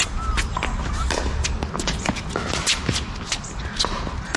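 Pickleball rally: a string of sharp pops as paddles strike the plastic ball. The loudest pops come about a second in and near the end.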